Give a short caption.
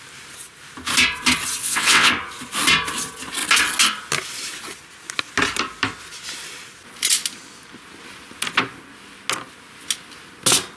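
Stainless-steel spoons and forks rattling and clinking in a perforated steel utensil holder as it and the other items are handled and set down.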